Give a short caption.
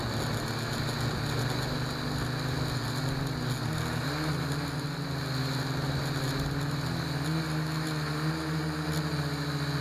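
Blade mQX quadcopter's motors and propellers, heard from a camera mounted on its frame: a steady buzzing whine of several close tones that wander up and down in pitch as the throttle changes in flight.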